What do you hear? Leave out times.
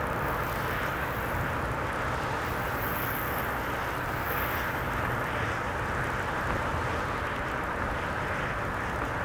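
A car driving at steady speed on the highway: continuous tyre and engine noise with a low, steady hum.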